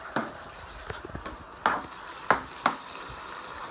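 Beef strips and onions sizzling in an electric skillet while a metal slotted spoon stirs them, clacking and scraping against the pan several times, loudest about two and two and a half seconds in.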